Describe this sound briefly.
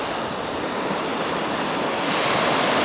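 Small lake waves breaking and washing up a sandy shore around boulders.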